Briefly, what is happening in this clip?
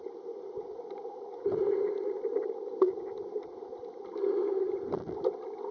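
Muffled underwater sound picked up by a camera in a waterproof housing.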